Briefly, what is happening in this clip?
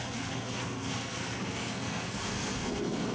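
Hydraulic test rig running as its actuator shakes a steel frame and pipe run in an earthquake simulation: a steady mechanical hum and noise.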